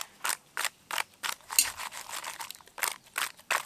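Whole climbing perch coated in salt and turmeric tossed about in a woven basket, the fish knocking and sliding against the wicker in a rhythmic shake of about three strokes a second.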